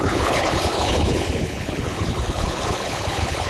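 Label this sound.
waves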